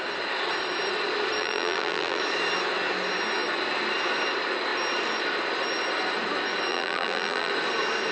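Steady din of an indoor RC model show, with the running of scale construction models, including an RC Volvo wheel loader working sand. A faint high beep repeats about every three-quarters of a second, like a reversing alarm.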